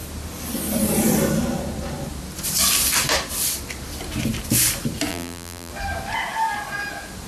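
A plastic pattern ruler is set down and slid against paper on a wooden board. It gives a few sharp clicks about two and a half seconds in and again a couple of seconds later, with paper rustling. Behind it, a drawn-out pitched sound comes about half a second in and another near the end.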